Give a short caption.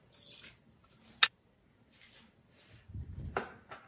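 Small plastic containers being handled by hand: irregular clicks, taps and short rustles as they are picked up, turned over and opened.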